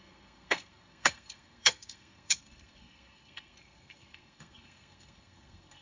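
Metal tools knocking together as they are handled in a pile of tools and scrap wood: four sharp, ringing metallic clanks about half a second apart, then a few lighter knocks.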